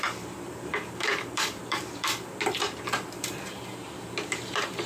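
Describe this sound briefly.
A spoon scraping and clicking against a metal mixing bowl while scooping out cookie dough.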